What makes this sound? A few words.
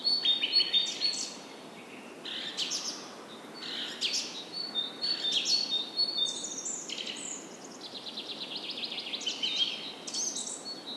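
bird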